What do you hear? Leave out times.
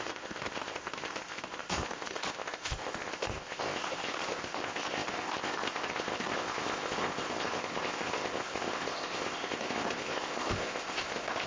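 Steady rain pattering, with many sharp clicks and cracks of a knife splitting and shaving small pieces of dry wood into kindling on a tree stump.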